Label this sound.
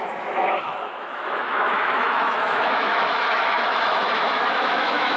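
jet aircraft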